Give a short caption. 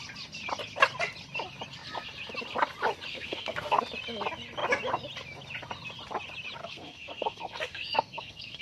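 Backyard flock of hens and chicks clucking and peeping as they forage, with short clucks scattered throughout over a steady high chatter.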